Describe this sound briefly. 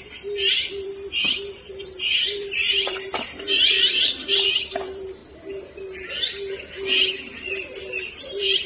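A steady high-pitched insect chorus, with small birds chirping over it many times.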